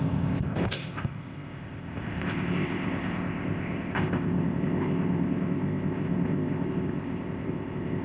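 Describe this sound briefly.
Scania DC9 five-cylinder diesel of a Scania K270UB city bus heard from inside the passenger cabin, running with a steady hum whose pitch steps a few times.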